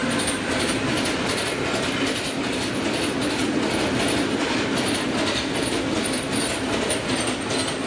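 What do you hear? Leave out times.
Freight train of loaded open hopper wagons rolling past at speed: a loud, steady rumble with rapid clickety-clack of the wheels over the rail joints and a thin high squeal from the wheels.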